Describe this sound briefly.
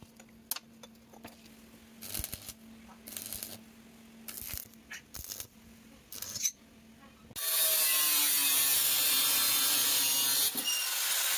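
Stick (arc) welding on the steel chassis of a 1980 Vespa PX150: short crackling bursts of the arc over a steady hum.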